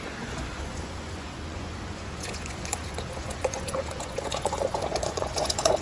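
Wet plaster of Paris poured from a plastic cup into a hand-casting mould and pushed out with a wooden stick: thick wet pouring and plopping, with clicks and scrapes of the stick against the plastic cup, getting busier about halfway through.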